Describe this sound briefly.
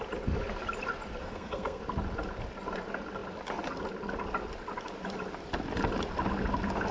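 Mountain bike rolling down a bare rock slab: steady tyre roar on the granite with scattered clicks and rattles from the bike, and wind rumbling on the handlebar microphone.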